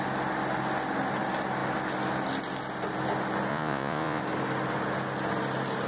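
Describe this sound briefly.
New Holland 7630 tractor's diesel engine running steadily under load while its articulated boom mower cuts roadside grass and brush, a continuous engine hum under the whir of the cutter.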